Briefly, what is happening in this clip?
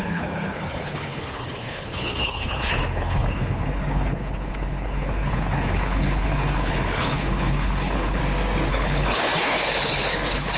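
Diesel engine of a side-loader recycling truck running and pulling away, the engine pitch rising and falling as it revs through the gears.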